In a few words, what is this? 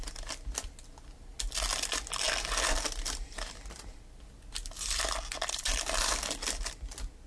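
card pack wrapper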